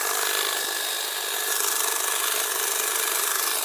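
Stihl hedge trimmer running steadily, its blades cutting through tall grass with a constant buzzing, rasping sound.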